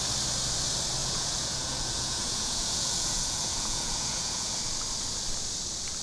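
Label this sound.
insects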